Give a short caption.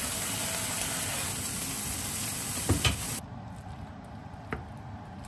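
Knife cutting peeled sweet potato on a cutting board, a run of sharp knocks.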